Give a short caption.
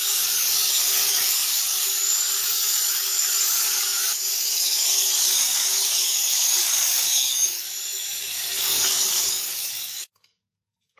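An electric grinder's spinning abrasive wheel runs with a steady whine while a rusty steel pistol part is ground against it.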